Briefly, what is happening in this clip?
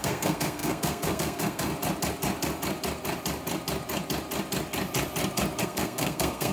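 CNY E960 computerised embroidery machine stitching a test design, the needle going with a rapid, even ticking as the embroidery arm moves the hoop. The test run checks whether the stitching shifts out of place.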